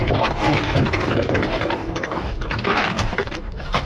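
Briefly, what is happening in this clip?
Plastic bags, wrap and cardboard rustling and crinkling underfoot and by hand in a metal dumpster, with scattered irregular knocks.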